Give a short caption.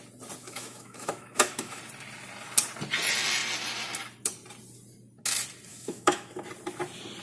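Screwdriver working the case screws out of a Philips N4308 reel-to-reel tape recorder: scattered metallic clicks and taps.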